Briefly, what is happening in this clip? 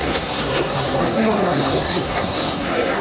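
People talking indistinctly against busy outdoor background noise, with a few faint knocks.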